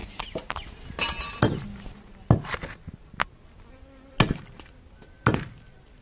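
Heavy cleaver chopping through a whole country chicken into a wooden stump chopping block. Four loud chops and one lighter knock come roughly a second apart, starting about a second in.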